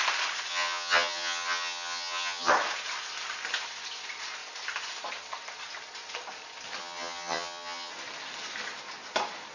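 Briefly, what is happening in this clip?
Beef sizzling as it is stir-fried in a hot carbon-steel wok, with a steady frying hiss. A metal wok ladle scrapes and clanks against the wok throughout.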